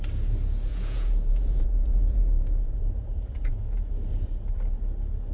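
Low, steady rumble of a car driving slowly on a snow-covered road, heard from inside the cabin, with a brief hiss about half a second in.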